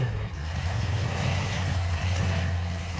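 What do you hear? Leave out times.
Demolition derby car engine running loud and rough, its pitch rising and falling several times as it is revved and let back to idle.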